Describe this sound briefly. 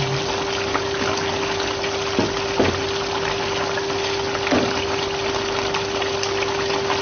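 A pot of chicken pochero stew simmering and bubbling as leafy greens are dropped in.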